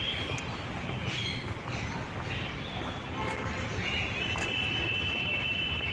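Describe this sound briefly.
Small caged birds in a zoo aviary chirping and twittering, with many short, high calls, some trilled, throughout, over a steady low hiss.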